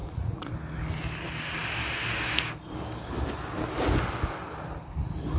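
A drag on a vape pod: a steady airy hiss of breath drawn through the device for about two seconds, cutting off sharply, then a softer breath out.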